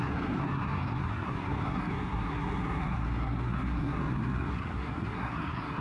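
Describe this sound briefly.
Motorcycle engine running at low speed in slow, dense traffic, with the steady noise of surrounding motorcycles and cars.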